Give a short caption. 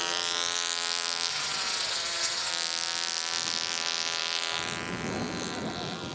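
Small radio-controlled model airplane engines buzzing overhead, the note wavering slightly in pitch.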